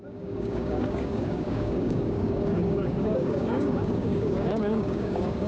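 Steady mechanical hum of a ski chairlift with a constant tone over a low rumble, fading in at the start, with people's voices talking in the background.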